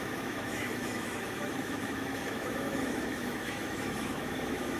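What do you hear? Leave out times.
An engine or motor running steadily with an even, idling drone.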